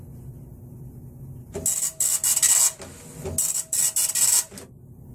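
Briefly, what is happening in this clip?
Panasonic dot matrix printer printing lines of text on continuous-feed paper: rapid buzzing bursts of the print head in two pairs.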